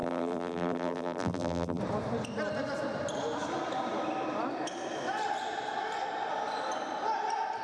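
Echoing sports-hall sound: several voices mixed together, with a few sharp knocks and short rising squeaks on the court, and a steady held tone in the second half.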